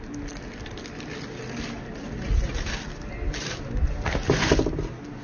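Clothes rustling as they are handled and moved, in a few short bursts about two and a half seconds in, again around four and a half seconds in, and near the end.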